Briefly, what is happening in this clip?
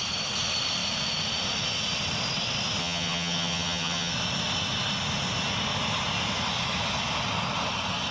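Panavia Tornado jet's twin RB199 turbofan engines running loud on the runway: a steady jet roar with a high whine that slowly wavers in pitch.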